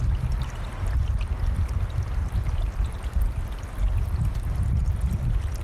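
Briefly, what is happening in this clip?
Running stream rushing steadily.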